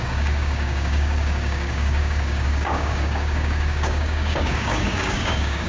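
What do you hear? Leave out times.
Front-loader garbage truck's diesel engine running steadily at low revs, with scattered clanks, knocks and short air hisses from its working gear several times.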